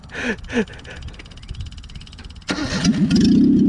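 A 1979 Chevrolet LUV's four-cylinder engine, fed by an aftermarket carburetor and a jumper-wired electric fuel pump, starts up about two and a half seconds in and keeps running steadily and loudly.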